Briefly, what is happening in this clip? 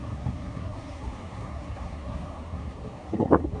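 Wind rumbling and buffeting on the microphone, with small waves lapping in the shallows.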